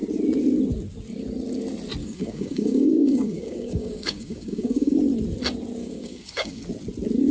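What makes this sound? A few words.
pigeon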